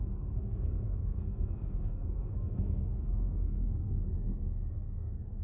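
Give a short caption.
Steady low rumble of a car driving on a paved road, heard from inside the cabin: engine and tyre noise.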